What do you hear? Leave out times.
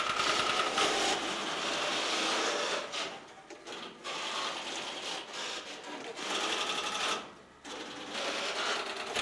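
Tesla P51 crossbar telephone exchange at work: a dense, continuous clatter of relays and crossbar switches clicking and chattering, with brief lulls now and then.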